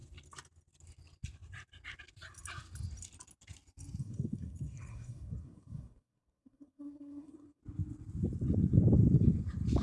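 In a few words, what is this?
dog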